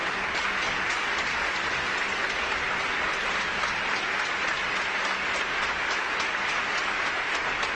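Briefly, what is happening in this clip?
A large audience applauding steadily in a hall, the dense clapping keeping an even level throughout.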